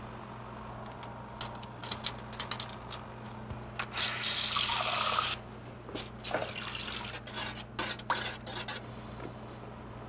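Kitchen sounds: pots and dishes clattering, and a tap running for about a second and a half around four seconds in. A steady low hum lies under it all.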